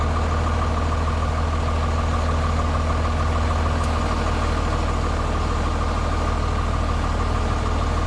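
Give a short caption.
A 1996 Ford F-800's 5.9-litre inline-six Cummins diesel running steadily.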